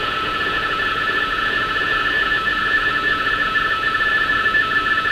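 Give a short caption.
Radioteletype (RTTY) signal from a Target/NASA Marine HF3 shortwave receiver: two close steady tones, one slightly higher than the other, switching back and forth rapidly over radio hiss. It is a data transmission of a coastguard navigational warning being decoded as it arrives.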